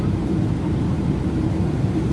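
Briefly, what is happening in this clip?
Cabin noise of a Boeing 777-300ER climbing out after take-off, its GE90-115B engines at climb power: a loud, steady roar, heaviest in the low range, with a steady low hum running through it.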